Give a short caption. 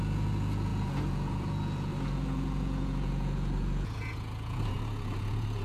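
JCB 3DX backhoe loader's diesel engine running while working, its note rising and falling with the load.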